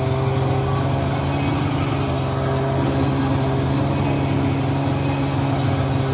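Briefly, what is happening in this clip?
Polaris Widetrak LX snowmobile engine running steadily as the machine is ridden, its pitch holding nearly level with small rises and falls.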